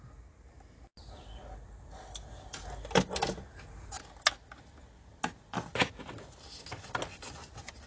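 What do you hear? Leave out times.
Scattered clicks, knocks and rattles of hard plastic as the removed gauge pod and its white housing are handled, pressed and fitted together by hand.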